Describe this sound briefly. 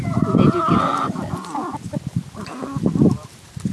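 Backyard hens clucking as they feed.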